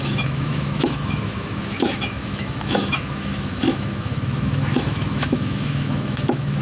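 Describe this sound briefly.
Cleaver chopping red chilies on a thick round wooden chopping block.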